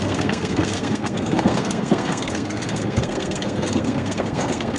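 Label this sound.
cable car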